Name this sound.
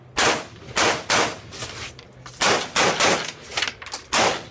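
rifle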